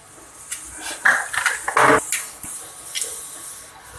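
Mustard and cumin seeds sizzling in hot oil in a pan: a faint hiss with a few sharp pops, the loudest about two seconds in.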